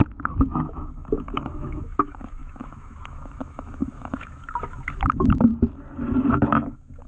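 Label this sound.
boat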